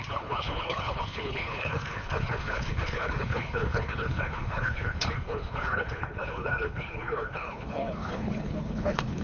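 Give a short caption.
Track announcer's race call over the public-address loudspeakers, with a steady low rumble underneath.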